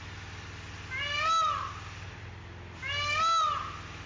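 Brahminy kite calling twice, each a mewing cry about half a second long that rises and then falls. A steady low hum runs underneath.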